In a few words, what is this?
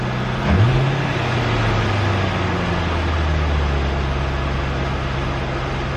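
car engine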